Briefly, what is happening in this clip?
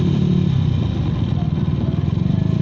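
Honda Vario 110 carburettor scooter's single-cylinder four-stroke engine through an AHM racing exhaust, heard while riding: the engine pitch rises and falls again and again as the throttle is opened and eased.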